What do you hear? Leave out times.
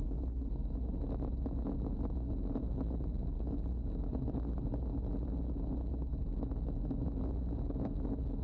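Steady wind rushing over the camera microphone of a road bike freewheeling downhill at about 70 km/h. The noise is continuous, with a faint steady high tone.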